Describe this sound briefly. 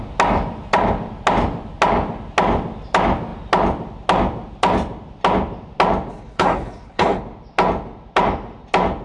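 Hammer striking timber overhead.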